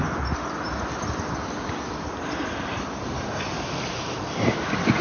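Steady outdoor background noise of a crowd standing quietly, with a brief sliding pitched sound near the end.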